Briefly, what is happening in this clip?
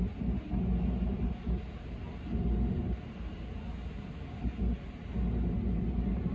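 JR 313-series electric train running through a tunnel, heard from inside the car: a loud, steady rumble of wheels on rail and running gear.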